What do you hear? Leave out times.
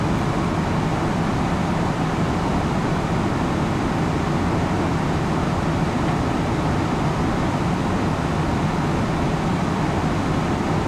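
Steady cabin noise inside a Boeing 777-300ER airliner in flight: an even, unchanging rush of engine and airflow noise, heaviest in the low range.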